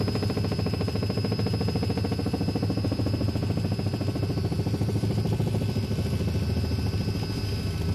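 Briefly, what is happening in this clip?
Helicopter running steadily in flight: a loud, even low drone of the rotor and engine, with a thin, steady high whine over it.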